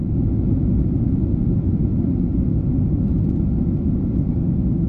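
Steady low rumble of cabin noise inside a Boeing 777-200ER in flight: engine and airflow noise heard from a window seat, fading in at the very start.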